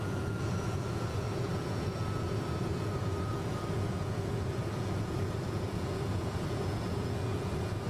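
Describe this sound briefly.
Airbus A320 full flight simulator's cockpit sound on approach: a steady low rumble of engines and airflow with a faint high engine whine that drifts slightly in pitch.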